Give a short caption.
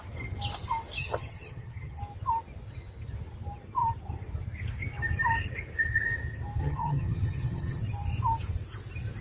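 Outdoor bird and insect ambience.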